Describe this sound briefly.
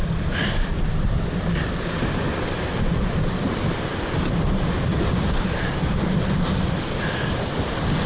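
Rapids rushing and splashing around a drift boat running fast, rocky water, with wind buffeting the microphone.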